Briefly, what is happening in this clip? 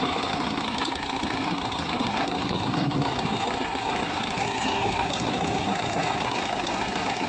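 BEML D50 crawler bulldozer's diesel engine running steadily as the dozer pushes soil.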